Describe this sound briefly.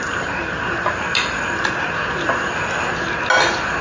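Metal spoons clinking and scraping against ceramic bowls and plates as food is scooped up: a handful of short light clinks.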